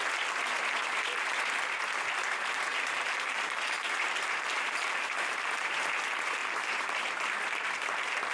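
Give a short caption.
Audience applauding steadily.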